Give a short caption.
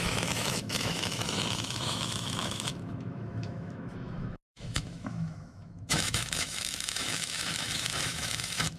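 Electric arc welding on a steel trailer side wall, fixing a bracket in place.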